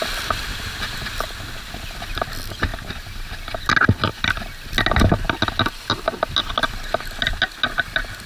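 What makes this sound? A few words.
waves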